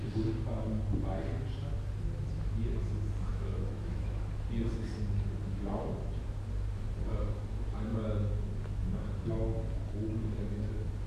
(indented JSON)
{
  "title": "bottrop, quadrat, josef albers museum",
  "date": "2011-02-10 16:03:00",
  "description": "inside the museum dureing the AD Reinhardt exhibition while a guide introduces the art works\nsoundmap d - social ambiences, art spaces and topographic field recordings",
  "latitude": "51.53",
  "longitude": "6.92",
  "altitude": "48",
  "timezone": "Europe/Berlin"
}